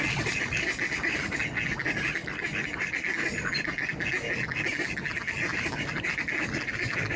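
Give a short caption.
Mallard ducks quacking continuously, many calls overlapping.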